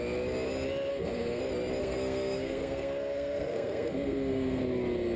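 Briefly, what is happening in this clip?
Trans Am race car's V8 engine heard from inside the cockpit at racing speed. Its note climbs under acceleration and drops back as the driver lifts and downshifts for corners, several times over, with steady wind and road noise underneath.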